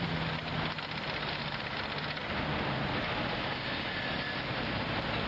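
Heavy city street traffic: cars and motor scooters driving round a roundabout in a continuous loud din of engines and tyres. A low engine hum from a nearby car fades about half a second in.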